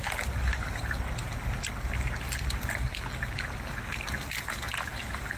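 Cooked king crab shell being cracked and torn apart by hand: a scatter of sharp cracks and crackles over a steady low rumble.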